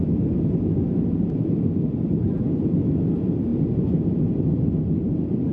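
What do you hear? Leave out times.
Steady cabin noise inside a Boeing 737-900 during the climb after takeoff: its CFM56-7B engines and the air rushing past the fuselage make a loud, even, low drone.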